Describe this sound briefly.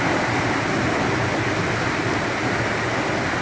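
Steady rush of water flowing through a laboratory open-channel flume with its gate open.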